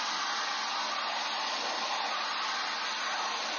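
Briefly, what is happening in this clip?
High-pressure washer jet spraying water through a dirty radiator's fins, a loud steady hiss that flushes dirt out of the clogged core.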